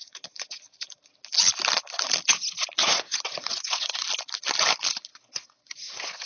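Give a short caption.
Foil trading-card pack wrapper crinkling and tearing in irregular bursts, with stiff plastic card holders being handled.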